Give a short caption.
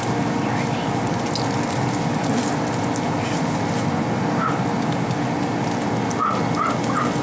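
Urine stream splashing against a wall and onto leaves, faint over a steady background hum.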